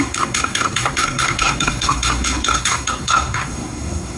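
Two eggs being beaten with a wooden spoon in a ceramic bowl: quick, even taps of the spoon against the bowl, about five a second, stopping about three and a half seconds in.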